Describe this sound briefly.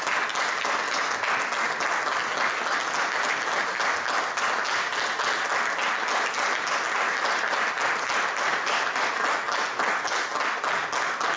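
Audience applauding: dense, steady clapping from a concert hall crowd as the performers take their bows.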